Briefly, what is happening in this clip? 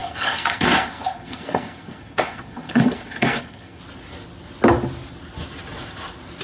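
Irregular knocks and clinks of tools and metal parts being handled, about eight in all.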